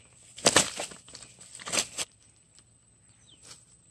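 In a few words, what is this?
fish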